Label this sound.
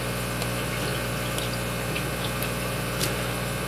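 lock pick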